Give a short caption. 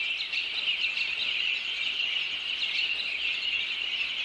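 Continuous dense chorus of small birds chirping around a bald eagle nest.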